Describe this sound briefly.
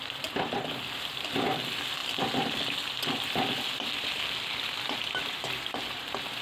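Potato pieces frying in hot oil in a kadai: a steady sizzle with fine crackling.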